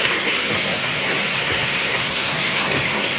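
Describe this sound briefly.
Small rocky stream rushing and splashing over stones in a steady, unbroken flow, with a few faint ticks scattered through it.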